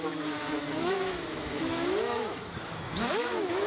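Vusion Rise 250 mm racing quadcopter's motors and propellers whining in flight. The pitch swoops up and down several times in quick succession as the throttle is worked.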